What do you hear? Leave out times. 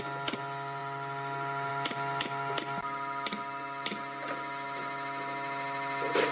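Pneumatic nail gun firing nails into wooden strips.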